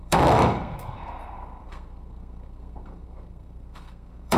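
Two rifle shots from a Smith & Wesson M&P 15 Sport AR-15 in 5.56 mm, about four seconds apart, one shortly after the start and one near the end. Each sharp crack is followed by a short echo.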